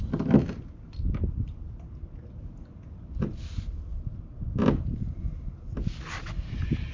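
Knocks and scraping as gear is handled in a kayak, with a few short hissy slides and a low steady rumble of wind on the microphone.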